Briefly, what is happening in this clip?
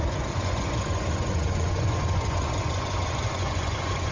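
Turbocharged Subaru Impreza STi flat-four boxer engine idling steadily with the bonnet open, a forged Prodrive build.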